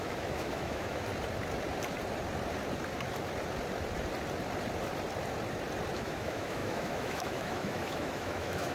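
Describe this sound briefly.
Steady rush of flowing river water, with faint trickling and a few light ticks as a plastic gold pan is tilted in the current and water and gravel wash off its lip.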